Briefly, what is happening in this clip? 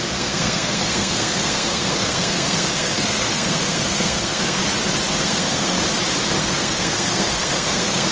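Hossawa Falls, a tall waterfall in high flow after rain, pouring into its plunge pool: a loud, steady, even rush of water.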